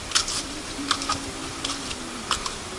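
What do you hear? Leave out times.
Irregular sharp clicks and light scrapes from someone clambering over rough coral rock with a handheld camera: footsteps and camera-handling noise, over a faint steady hiss.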